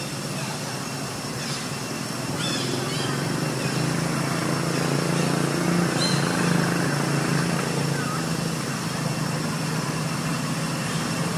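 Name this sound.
vehicle engine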